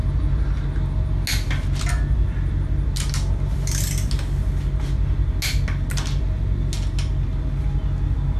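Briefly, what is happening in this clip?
Torque wrench and socket clicking on the cylinder-head stud nuts of an LS V8 as they are tightened to the first 30 ft-lb stage: about a dozen short, sharp metallic clicks at irregular spacing.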